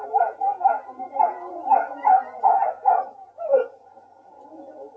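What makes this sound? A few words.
dog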